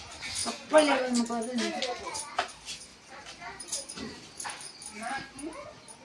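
A dog whimpering and yipping in a string of short whines, with voices in the room.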